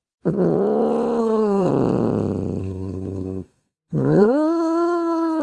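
Clouded leopard calling: two long moaning calls, each rising in pitch, holding, then falling, starting and stopping abruptly with a short silence between.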